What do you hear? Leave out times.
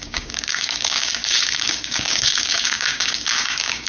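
Foil trading-card pack wrapper being torn open and crinkled by hand.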